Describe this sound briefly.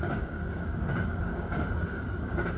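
Kintetsu Urban Liner limited express train running, heard from inside the driver's cab.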